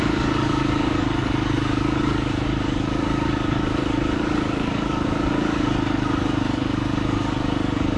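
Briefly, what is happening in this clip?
KTM dirt bike engine running steadily while under way, its revs rising and falling slightly a few times.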